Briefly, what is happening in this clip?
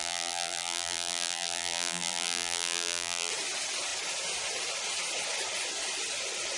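Steady rush of water, an even hiss with no separate splashes or drops standing out.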